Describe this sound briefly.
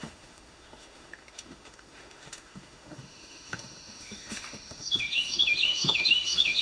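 Golden retriever puppies' paws and claws pattering and clicking on a wooden deck.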